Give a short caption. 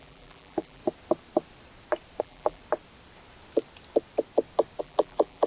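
Fingers tapping on the hard, woody shelf of a bracket fungus growing from a tree trunk.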